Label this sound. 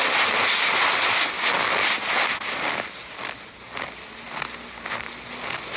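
footsteps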